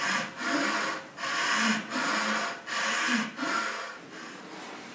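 A round file rasping along a walnut blank in about five long strokes, with short pauses between them. A light click follows near the end.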